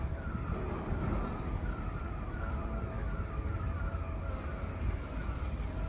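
Outdoor ambience: a steady low rumble, with a short falling chirp repeated about twice a second throughout.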